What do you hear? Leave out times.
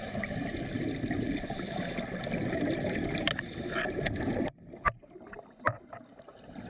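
Muffled underwater noise heard through a dive camera's housing, with scuba divers' exhaled bubbles gurgling.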